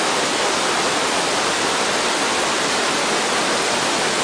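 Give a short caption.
Silty glacial meltwater stream rushing over gravel and boulders: a loud, steady rush of water that never lets up.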